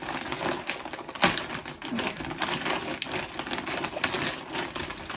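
Plastic mailer bag crinkling and crackling as hands pull and tug at it to get it open, a fast run of sharp crackles with the loudest about a second in.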